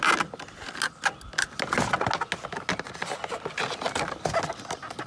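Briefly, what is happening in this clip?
Stiff plastic blister-pack packaging being handled and pried open by hand: irregular crackles, clicks and knocks of hard plastic, with a few louder bursts of crackling.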